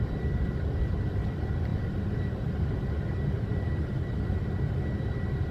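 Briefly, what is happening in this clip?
Boeing 747 on its takeoff roll, heard inside the flight deck: a steady, dense rumble of the engines and the wheels on the runway, with a thin, high, steady whine above it.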